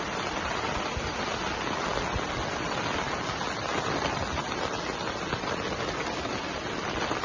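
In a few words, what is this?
rain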